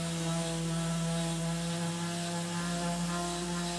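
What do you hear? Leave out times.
Bosch Professional random orbital sander running steadily with a hum, its pad rubbing across a pine shelf to sand off the old finish.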